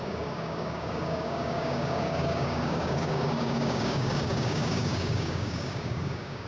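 A passing vehicle: a steady noise with a low hum that swells to its loudest about four seconds in and then fades away.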